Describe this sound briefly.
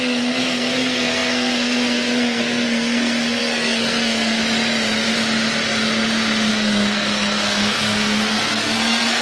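Pro Stock pulling tractor's turbocharged diesel engine running flat out as it drags the weight-transfer sled down the track, a loud, steady engine note.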